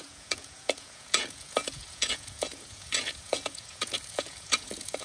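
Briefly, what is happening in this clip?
A spoon knocking and scraping against a pan as sliced shallots and curry leaves are stirred, frying in hot coconut oil, with a faint sizzle underneath.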